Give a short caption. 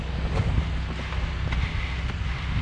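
Wind rumbling on the microphone, with scattered light clicks and taps of a person climbing over clay barrel roof tiles.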